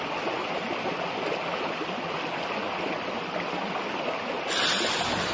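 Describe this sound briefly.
Shallow stream running over rocks: a steady rush of water.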